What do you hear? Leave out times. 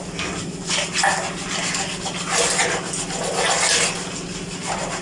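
A whisk beating yogurt starter into warm milk in a bowl.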